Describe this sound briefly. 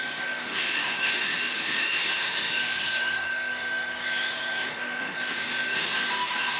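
A CN freight train's tank cars and covered hopper cars rolling past close by, with a steady rumble and rattle of wheels on rail. A steady high-pitched squeal rides over it the whole time.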